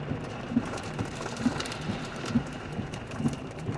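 Heavy rain falling on a car's roof and windows, heard from inside the cabin: a steady hiss with many irregular individual hits.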